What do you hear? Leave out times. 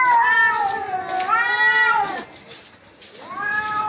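Two domestic cats yowling at each other in a territorial standoff: a series of long, drawn-out caterwauls that waver up and down in pitch, with short gaps between them.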